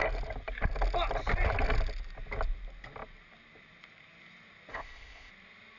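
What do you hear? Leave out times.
Muffled rumbling and knocking on the onboard camera of a parked kart in wind and rain, with faint voices.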